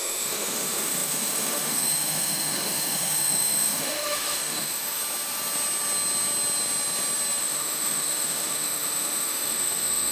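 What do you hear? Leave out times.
GR180 model turbojet engine running on diesel fuel.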